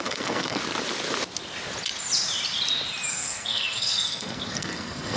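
Tent fabric rustling as it is handled, then a single sharp click about one and a half seconds in as tent pole sections snap together. A bird then sings a quick series of short high whistles and chirps.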